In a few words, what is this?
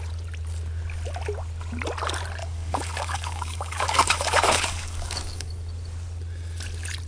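fish splashing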